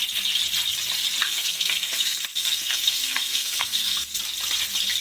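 Chopped garlic sizzling in hot oil in a wok, a steady hiss with scattered small crackles and pops.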